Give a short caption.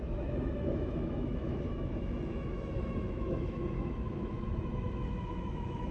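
Sydney Metro driverless train (Alstom Metropolis) pulling along the platform, its electric traction motors whining in several tones that fall steadily in pitch as it slows, over a steady rumble of wheels on rail.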